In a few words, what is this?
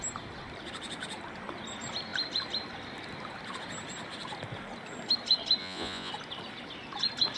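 bird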